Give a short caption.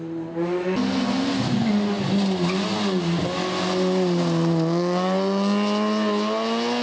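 Peugeot 106 rally car's four-cylinder engine revving hard through a slalom course, its note climbing and dropping again and again as the car accelerates, shifts and slows between the cones.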